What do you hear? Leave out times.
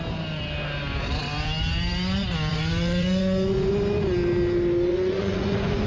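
Pit bike engine revving hard under way, its pitch climbing as it accelerates and dropping back at gear changes and off the throttle, several times over.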